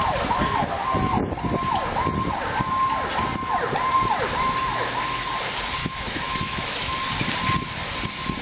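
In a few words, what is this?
siren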